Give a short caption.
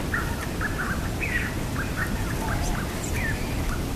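A bird singing a repeated phrase.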